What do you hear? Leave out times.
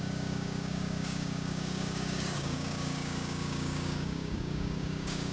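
Gas-engine pressure washer running steadily, with the hiss of the spray coming and going as the wand's trigger is pulled and released; the engine note dips briefly several times as the load changes.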